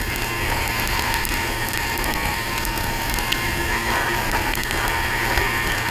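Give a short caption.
Airflow rushing steadily over an action camera's microphone in flight under a tandem paraglider, with many small clicks and rattles from the camera and its pole mount.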